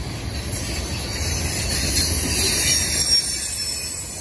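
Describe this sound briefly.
Freight cars of a long mixed manifest train rolling past.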